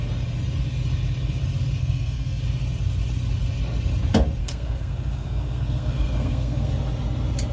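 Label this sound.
torch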